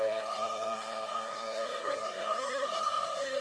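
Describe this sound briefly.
Federal Thunderbolt 1003 siren winding up on full alert.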